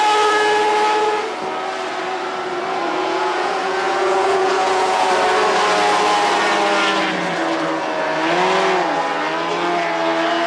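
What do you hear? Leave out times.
Lightning sprint cars with motorcycle engines racing on a dirt oval. Several engine notes rise and fall as the cars accelerate down the straights and lift through the turns.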